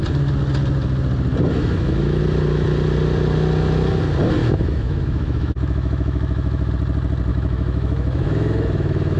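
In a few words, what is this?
motorcycle engine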